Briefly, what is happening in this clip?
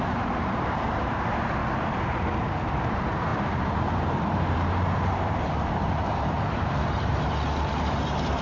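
Steady, continuous engine and traffic noise.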